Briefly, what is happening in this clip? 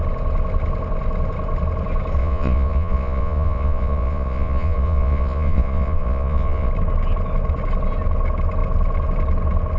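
Single-engine light aircraft's piston engine and propeller running steadily, heard up close at the cowling as the plane rolls along the runway. The pitch holds level, with no rise to a takeoff power run.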